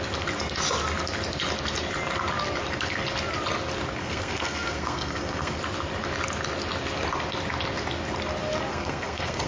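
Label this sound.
dog eating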